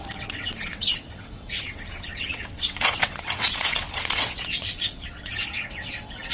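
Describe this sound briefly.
Foil-lined plastic wrappers of chocolate-coated wafer bars crinkling and tearing as they are handled and opened by hand, in a dense run of sharp crackles.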